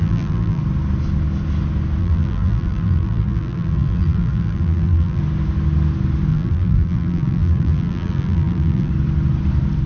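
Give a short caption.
A steady low rumble with a constant droning hum, unchanged in level throughout.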